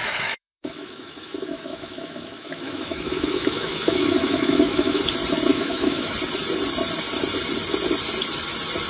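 Tap water running in a thin stream into a mug in a sink, a steady splashing that grows louder about two and a half seconds in.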